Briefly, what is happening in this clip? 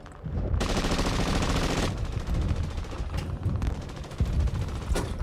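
Sound-designed battle gunfire: scattered sharp shots over a low rumble.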